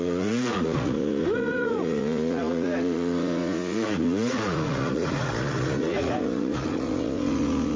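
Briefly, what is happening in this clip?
KTM 300 XC TPI single-cylinder two-stroke dirt bike engine being ridden.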